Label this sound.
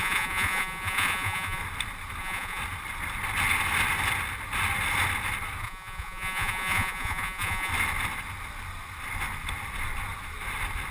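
wind noise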